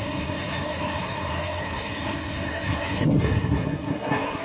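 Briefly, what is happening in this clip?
Double-stack container freight train rolling past close by, its wheels running loud over the rails with a steady ringing tone.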